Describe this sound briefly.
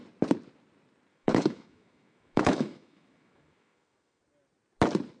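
Rifle fire on a range from M4-style rifles.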